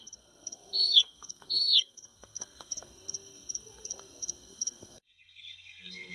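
A chick peeping: a few loud, high calls in the first two seconds, each rising and then dropping sharply. Under them a night insect chirps steadily at about three chirps a second. Everything cuts off abruptly about five seconds in.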